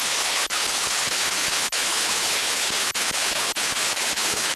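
Analog TV receiver hissing with loud static ('snow') once the analog transmitter is switched off and no signal is left. A steady hiss broken by brief crackling dropouts that come more often after about three seconds in.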